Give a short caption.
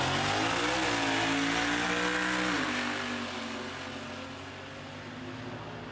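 A drag-racing car and a pickup truck launching off the line together, engines at full throttle.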